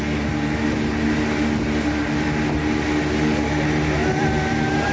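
Speedboat engine running steadily at speed as the boat crosses open water, a constant low hum with water rush. About four seconds in, a separate high tone rises and holds.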